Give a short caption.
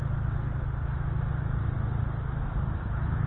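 Steady low outdoor rumble.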